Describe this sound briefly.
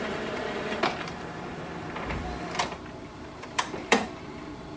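Canon MAXIFY GX3020 all-in-one printer running a flatbed scan.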